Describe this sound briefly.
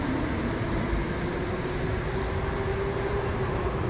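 Go-kart rolling slowly over a concrete floor with no power, its throttle cable broken: a steady rumble of tyres and chassis.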